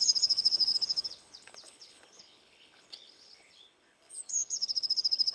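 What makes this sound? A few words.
songbird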